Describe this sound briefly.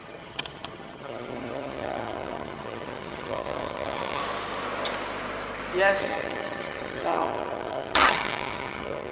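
Indistinct voices talking over a steady low hum.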